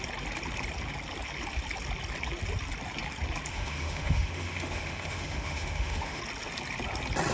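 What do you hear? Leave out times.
Water flowing and trickling in a shallow brook. It is quieter.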